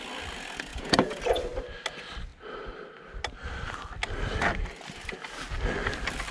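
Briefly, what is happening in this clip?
YT Decoy 29 electric mountain bike rolling down a dirt trail.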